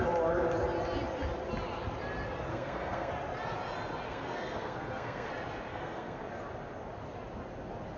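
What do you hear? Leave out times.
Indoor crowd of spectators and coaches calling out and cheering as the race pack runs past.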